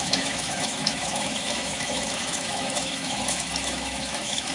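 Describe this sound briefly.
Gasoline pouring in a steady stream from a metal safety can into a plastic funnel, running down into a truck's fuel tank.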